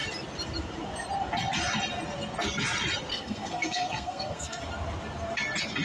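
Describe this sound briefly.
Pakistan Railways passenger coaches rolling slowly past, their wheels clicking and clanking over rail joints in uneven clusters, with metallic clinks from the couplings and bogies.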